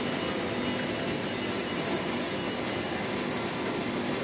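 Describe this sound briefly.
Steady machinery noise from a melamine laminating line's automated board-handling equipment: a loud, even hiss with a faint low hum underneath and no distinct knocks or strokes.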